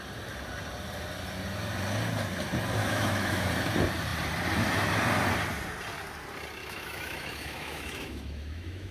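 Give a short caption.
Troller 4x4 engines revving up and down as the vehicles crawl over a rough dirt trail, the sound changing abruptly a few times as one vehicle gives way to the next.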